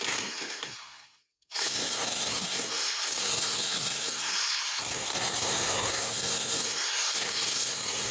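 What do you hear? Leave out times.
Handheld electric demolition hammer chipping through a concrete slab to open a way for a 2-inch pipe. It runs loud and steady in four stretches, with short breaks between them.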